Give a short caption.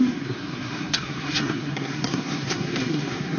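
Steady low outdoor rumble.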